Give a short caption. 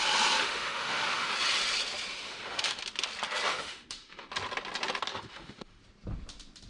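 Whole coffee beans poured from a foil bag into the bean hopper of a Spinn coffee maker.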